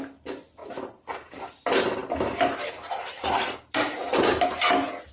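Spatula scraping and stirring a wet onion-tomato masala in a nonstick frying pan, heard as a string of irregular scraping strokes with short pauses between them.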